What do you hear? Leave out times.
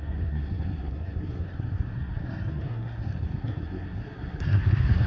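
Wind rushing over the microphone and road noise from riding along at speed.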